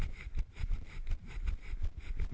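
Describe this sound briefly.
Wind buffeting the microphone of a handheld camera carried on a run, a loud uneven rumble with many irregular knocks and jolts from the camera being handled.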